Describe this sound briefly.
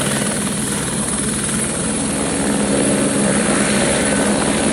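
Light helicopter hovering low and hover-taxiing away across a helipad: steady rotor noise with a constant high turbine whine.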